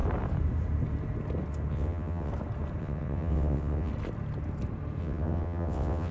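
A fishing boat's engine running steadily, with wind buffeting the microphone and a few light knocks.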